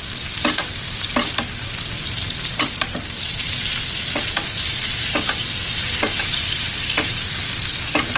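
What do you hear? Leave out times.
Steaks sizzling in foaming garlic butter in a stainless steel skillet over a gas flame, while a metal spoon bastes them, clinking against the pan again and again.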